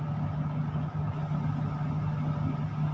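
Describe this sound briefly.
Steady low machine hum inside a tower crane operator's cab, unchanging throughout.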